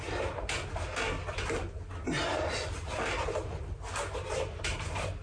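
A man breathing hard in short, repeated breaths through a set of seated knee-tucks on a weight bench, about one breath per rep, over a faint steady hum.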